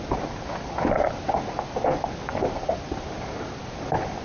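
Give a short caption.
Footsteps on a stony path strewn with dry leaves: irregular crunches and scuffs.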